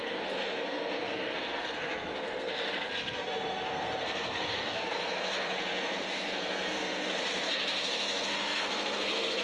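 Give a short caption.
Rio Grande EMD F9 diesel locomotives, their 16-cylinder two-stroke 567 engines running under load, pass close by with a loud, steady drone.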